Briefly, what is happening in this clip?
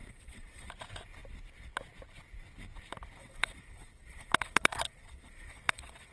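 Mountain bike riding fast along a dirt forest singletrack: a steady rushing of the tyres on the trail, with frequent sharp clacks and rattles as the bike jolts over bumps.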